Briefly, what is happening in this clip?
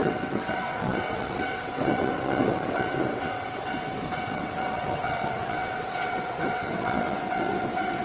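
Japanese level-crossing warning bell ringing in continuous, evenly repeated dings.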